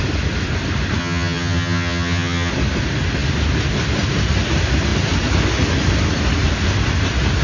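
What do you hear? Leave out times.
Loaded freight cars, rock gondolas and hoppers, rolling past at close range: a loud, steady rumble of steel wheels on rail, heaviest in the low end.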